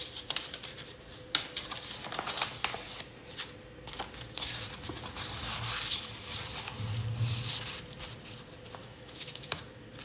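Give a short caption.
Sheets of sketch paper and book pages being turned and handled by hand.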